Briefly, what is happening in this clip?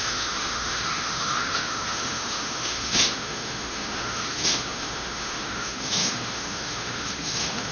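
Water spraying steadily from a hose spray nozzle onto a dog's wet coat and spattering into the tub as the shampoo is rinsed out.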